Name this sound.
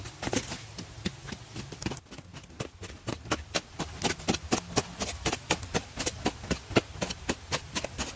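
digging tool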